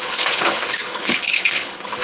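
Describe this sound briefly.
Metal clinks and scrapes of hand tools and bolts on a cast-iron milling-machine tilting table, mixed with rubbing and rustling of a rag and plastic sheeting.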